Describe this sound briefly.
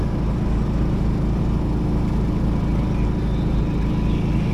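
A steady low engine hum runs without a break, with faint voices in the background.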